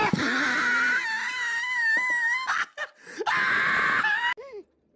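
A high-pitched, wavering scream in two long cries, the second one starting about three and a half seconds in, followed by a short falling squeal.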